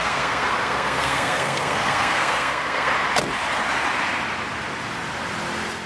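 Steady road-traffic noise, with a single short knock a little past halfway.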